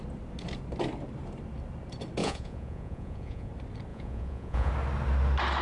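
Two sharp metallic clanks about a second and a half apart over a faint low hum. About four and a half seconds in, the low rumble of an approaching diesel railcar train sets in and grows louder.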